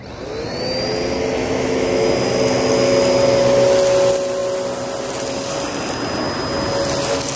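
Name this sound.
vacuum cleaner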